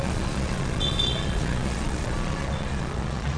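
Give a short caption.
Street traffic, mostly motorbikes and cars passing, a steady low rumble, with a few short high beeps.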